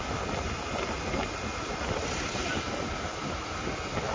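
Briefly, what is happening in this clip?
Kawasaki Ninja ZX-25R's 250 cc inline-four engine running while riding at a steady pace, its pitch drifting a little up and down with the throttle, under constant wind rush over the microphone.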